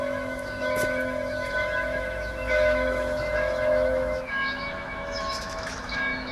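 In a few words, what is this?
bell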